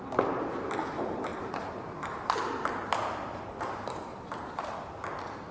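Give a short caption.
Table tennis rally.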